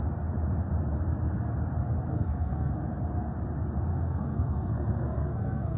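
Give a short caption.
Steady low industrial rumble from the Casting Solutions foundry, unbroken throughout, with a constant high insect trill over it.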